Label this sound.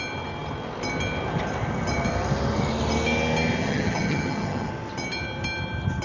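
crossing bell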